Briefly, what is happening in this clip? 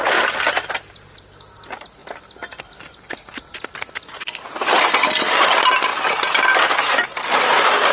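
Hoes scraping packed dirt while broken fibre-cement roofing sheets clatter and clink as they are dragged and dropped. Scattered knocks come first.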